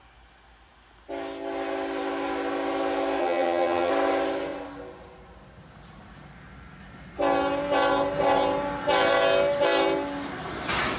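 Air horn of a CSX freight locomotive, a chord of several notes: one long blast, then a string of shorter blasts and another long one near the end, typical of a grade-crossing warning. Rail noise from the passing freight cars runs underneath as the train goes by.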